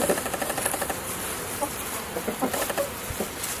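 Chickens clucking softly in short calls, a cluster near the start and another just past the middle.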